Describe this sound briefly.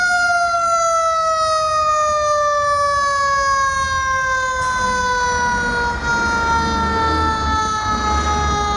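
Fire truck's mechanical siren winding up quickly.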